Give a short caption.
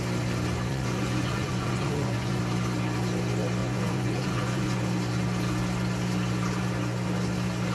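Top-loading agitator washing machine running with a steady, even hum.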